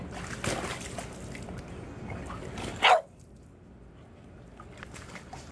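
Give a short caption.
Water splashing and sloshing in a plastic kiddie pool as a golden retriever puppy paws and jumps about in it, with a few sharp louder sounds.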